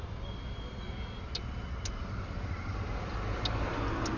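Low steady rumble with a few sharp clicks as a jumper wire's pin is pressed into the terminals of a plastic wiring connector.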